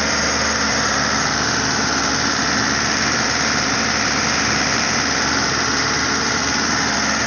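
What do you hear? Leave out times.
Caterpillar 3054 four-cylinder diesel engine just after starting.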